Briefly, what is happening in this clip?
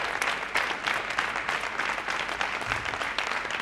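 Audience applauding, the clapping gradually fading out.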